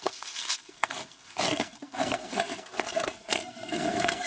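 A few sharp metal clicks, then a few seconds of scraping and rubbing as gloved hands work parts inside a 4L80E automatic transmission case.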